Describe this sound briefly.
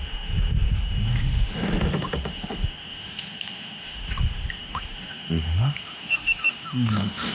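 Insects calling along the river.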